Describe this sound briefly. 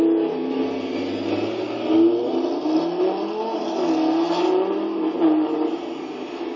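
Supercar engines accelerating hard in repeated runs. The engine pitch climbs and drops again and again with the gear changes, and a few sharp cracks come at some of the shifts. The sound comes from a video played on a screen and picked up again by a phone.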